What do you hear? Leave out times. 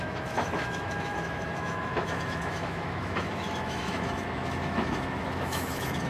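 Komatsu SA6D125H turbocharged straight-six diesel of a JR Shikoku 2000 series express railcar running under power, heard from inside the passenger cabin: a steady low drone with a whine slowly rising in pitch as the train gathers speed. Scattered clicks of the wheels over rail joints come through at irregular intervals.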